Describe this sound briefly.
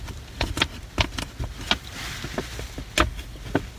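Thin clear plastic blister-pack sheet crackling and clicking in irregular single snaps as it is handled and flexed, bent to test whether cured UV-resin drops stay stuck on it.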